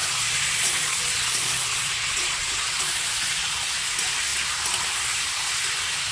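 Raw chicken pieces sizzling steadily in hot oil in a kadai, freshly added to the oil. A metal spatula stirring them gives faint scrapes and taps now and then.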